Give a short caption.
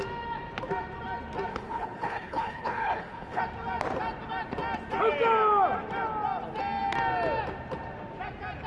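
Ballplayers' shouted calls and chatter across the field: short rising and falling yells.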